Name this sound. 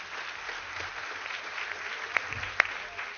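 applause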